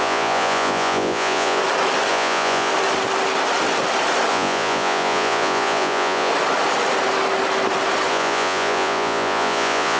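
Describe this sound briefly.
Wind buffeting the microphone over the rush of water along the hull of a passenger ferry under way.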